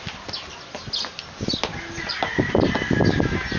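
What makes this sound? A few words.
bird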